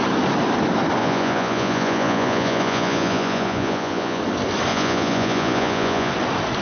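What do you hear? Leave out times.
Ocean surf breaking and washing up the shore, swelling and easing, with wind buffeting the microphone.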